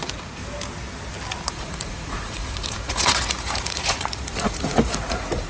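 Packaging and paper being handled: rustling and crinkling with scattered small clicks, and one sharper knock about three seconds in.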